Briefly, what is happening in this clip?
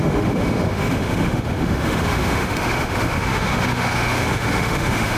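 KTM Duke motorcycle engine running under way, heard through wind rushing over a tank-mounted microphone; the engine note rises several times as the bike accelerates out of bends.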